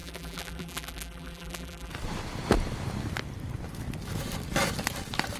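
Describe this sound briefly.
Campfire of dry twigs and sticks burning, crackling and popping throughout.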